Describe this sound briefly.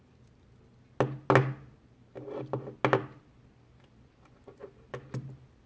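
White plastic fidget spinner knocking and clicking against a wooden desk top.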